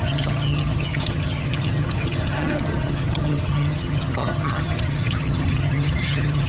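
Cats chewing raw chicken: quick, wet clicks and smacks of biting. They run over a steady low hum.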